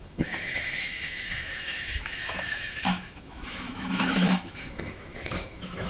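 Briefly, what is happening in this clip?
Plastic toy airplanes handled and pushed across a tabletop.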